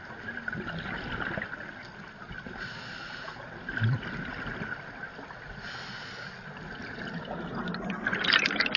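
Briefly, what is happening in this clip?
Underwater sound heard through an action camera's waterproof housing: scuba exhaust bubbles gurgling and trickling over a steady high tone.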